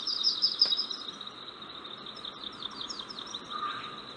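Birds chirping in two quick runs of short notes, one near the start and one about two and a half seconds in, over a steady high insect drone, like crickets.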